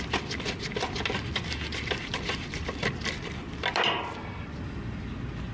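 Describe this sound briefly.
A run of light, irregular clicks and taps of plastic and metal as a compressor hard start kit and its wire leads are handled in a gloved hand.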